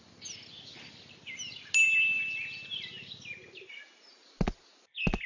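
Small birds chirping in short, falling calls, with a single bright ping about two seconds in. Near the end come two short, sharp knocks.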